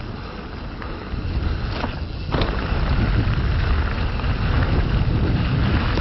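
Wind buffeting the microphone over the rolling and rattling of a mountain bike on a dirt trail. It gets louder about a second in and again a second later as the bike gathers speed, with a couple of sharp knocks from the bike around that point.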